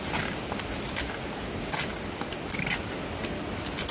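A SOG Tech Bowie knife's freshly sharpened edge pulled through hard oak, taking shavings: a string of short crisp scrapes about once a second, the sharpest about two seconds in and near the end.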